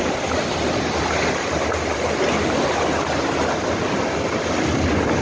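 Sea waves washing against shore rocks and concrete breakwater blocks, a steady rushing wash.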